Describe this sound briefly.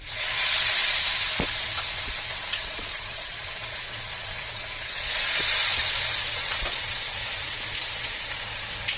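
Battered potato and onion pakoras dropped into hot oil: after a few light clicks of a spoon in a steel bowl.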